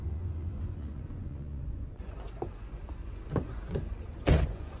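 Coach engine running as a steady low rumble heard inside the cabin. After about two seconds come a few short knocks, and one loud thump near the end.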